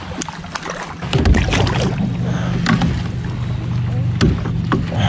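Electric trolling motor on a kayak running with a steady low hum, which grows stronger about one and a half seconds in. Sharp knocks and clicks of gear being handled against the plastic hull are heard over it, the loudest just after the hum grows.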